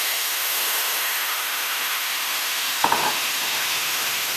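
Wine hitting a hot pan of bacon and its rendered fat, sizzling hard with a steady loud hiss as it boils off in steam.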